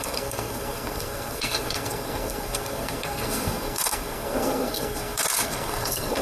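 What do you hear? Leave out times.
Precision screwdriver undoing tiny screws from a small gimbal's motor arm: scattered light clicks and ticks of the bit in the screw heads and of small plastic and metal parts being handled.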